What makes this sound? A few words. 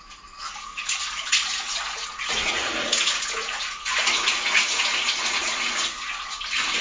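water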